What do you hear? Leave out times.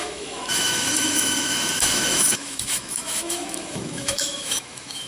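Small parts and wires being handled and fitted on an aluminium heatsink: scattered light clicks and taps.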